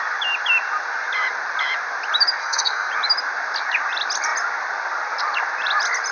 Recorded end of April beginning of May at nightfall
Walenhoek in Schelle/Niel (51°06'37.7"N 4°19'09.6"E)
Recorded with Zoom H4n Pro
created by Wouter lemmens